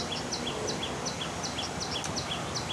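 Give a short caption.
Outdoor pond-side ambience.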